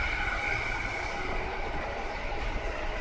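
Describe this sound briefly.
A JR East E233-8000 series electric train pulling out of the station and picking up speed. Its inverter and traction motors give off a high steady whine and tones that climb in pitch as it accelerates, over the rumble of its wheels.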